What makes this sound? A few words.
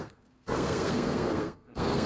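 balloon burner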